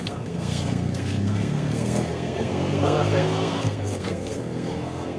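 A motor vehicle engine passing by, its pitch and loudness rising to a peak about three seconds in and then falling away, over a murmur of voices.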